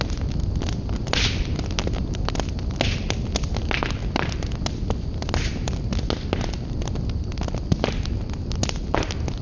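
Wood fire crackling: irregular sharp pops over a faint hiss, the two loudest about one and a half seconds in and again near the end.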